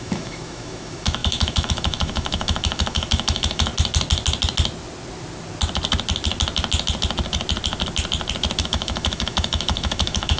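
Typing on a mechanical keyboard fitted with lubed Kailh BOX Silent Pink switches in an aluminium plate under ABS keycaps. Rapid keystrokes come in two bursts of about four seconds each, with a pause of about a second between them.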